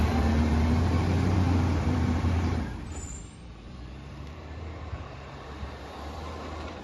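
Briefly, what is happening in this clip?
Iveco side-loader garbage truck's diesel engine revving up in repeated rising surges as its automated arm lifts and tips wheelie bins.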